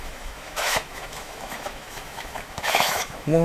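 Toy packaging being opened: a cardboard box handled and a plastic tray slid out of it, with two short rustling scrapes about half a second in and about two and a half seconds in.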